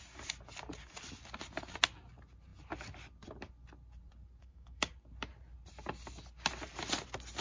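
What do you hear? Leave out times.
Paper bag being handled and crinkled: irregular bursts of rustling and crackling with a few sharp clicks.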